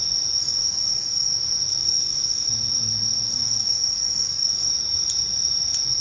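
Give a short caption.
A steady, high-pitched chorus of night insects trilling without a break, with scattered sharp crackles and pops from a wood campfire.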